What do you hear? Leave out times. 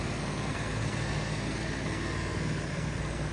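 Heavy truck's diesel engine running with a steady low drone that holds one pitch.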